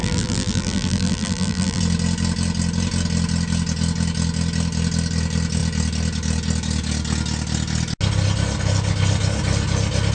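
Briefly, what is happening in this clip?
1958 Austin-Healey Sprite Mk1's 948 cc BMC A-series four-cylinder engine, on twin SU carburettors, running steadily just after its first start following a full restoration.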